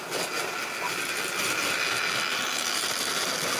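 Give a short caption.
Tri-ang OO-gauge model trains running on the layout's track, a steady rolling rattle of small wheels on rail.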